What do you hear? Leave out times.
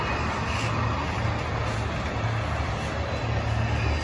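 Intermodal freight train's stack cars and trailer flatcars rolling past: a steady low rumble of steel wheels on rail with faint scattered clicks.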